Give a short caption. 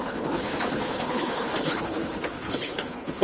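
Heavy excavator work on rail track demolition.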